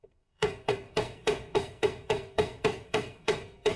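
A hammer striking metal in a steady series, about three blows a second, starting under a second in, driving the kingpin down into the MG TC's front axle. A ringing tone from the struck metal carries on between the blows.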